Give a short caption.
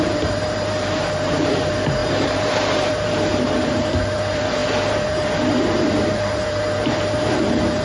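Canister vacuum cleaner running steadily, a constant whine over its airflow noise.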